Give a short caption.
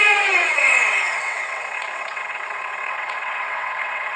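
Small servo motor turning the lead screw of a variable centre-of-gravity unit in an RC glider, driving the ballast to its forward position.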